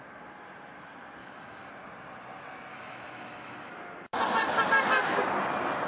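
Road vehicles passing with a steady hum that slowly grows. About two-thirds of the way in, after a sudden break, car horns honk loudly over the engine and tyre noise in short, repeated toots.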